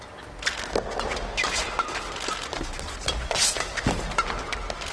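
Badminton doubles rally: a quick run of sharp racket strikes on the shuttlecock, irregular and about two or three a second, mixed with footfalls and short shoe squeaks on the court floor.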